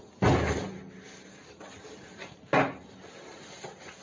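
Cardboard shoebox being set on a table and its lid opened: two sharp knocks about two seconds apart, with light handling rustles between them.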